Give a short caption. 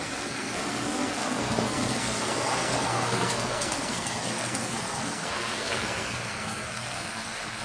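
HO-scale model locomotive running on the layout.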